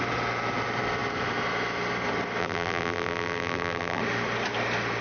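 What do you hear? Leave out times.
New Holland L785 skid steer's diesel engine running steadily as the machine drives about.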